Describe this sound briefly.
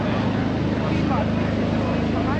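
An engine running steadily at a constant speed, with a low even hum, under the chatter of a crowd talking.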